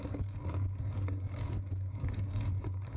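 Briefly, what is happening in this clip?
Steady low rumble of wind buffeting and road vibration picked up by a GoPro Hero 2 clamped to a bicycle's seat post as the bike rolls along a concrete path.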